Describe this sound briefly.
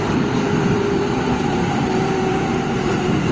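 R188 subway car running at speed through a tunnel, heard from inside the car: a steady, loud rumble of wheels on rail and propulsion noise, with a faint motor tone that steps lower in pitch.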